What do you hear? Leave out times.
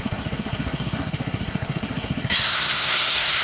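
Angle grinder with a cut-off disc cutting through a chair's steel tube frame.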